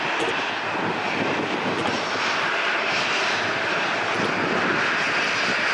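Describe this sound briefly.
Jet engines of a taxiing Boeing 737 running at low taxi power: a steady, loud engine noise.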